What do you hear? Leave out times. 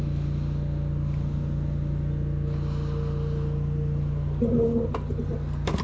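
High-pressure drain jetter running steadily: a low engine hum with a whine that comes and goes.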